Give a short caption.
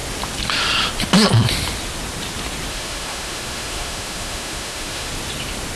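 Steady hiss of recording background noise.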